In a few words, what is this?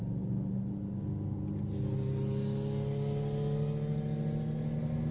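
car engine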